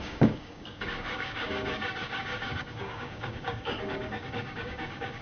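Two sharp knocks in quick succession, about half a second apart, followed by a faint steady sound.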